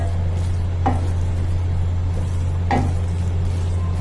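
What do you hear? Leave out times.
A spatula stirring chopped okra in masala in a stainless steel kadai: six soft, irregular taps and scrapes against the pan.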